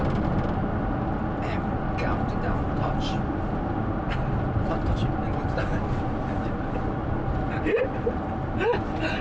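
Steady low rumble of a moving vehicle heard from inside its cabin, with short bursts of laughter about eight seconds in and again a second later.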